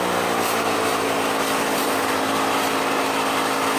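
An AR Blue Clean AR390ss electric pressure washer runs with a steady motor hum while its water jet sprays against an air-conditioning condenser's coil fins with a continuous hiss.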